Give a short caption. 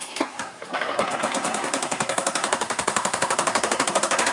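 Small Yoder power hammer with thumbnail shrinking dies pounding a sheet-metal panel, shrinking the edge. A few separate blows come first.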